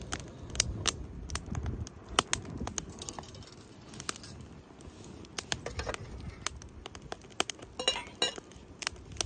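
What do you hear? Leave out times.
Wood fire crackling, with irregular sharp pops over a low steady rumble.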